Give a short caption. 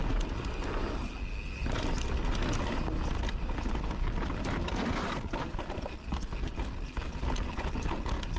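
Canyon Torque full-suspension mountain bike descending a dirt freeride trail: tyres rolling over dirt and stones and the bike clattering and rattling over bumps, with a constant rumble of wind on the camera.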